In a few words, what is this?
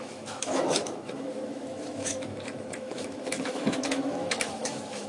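spark plug spanner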